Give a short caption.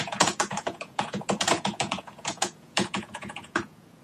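Typing on a computer keyboard: a fast, irregular run of key clicks.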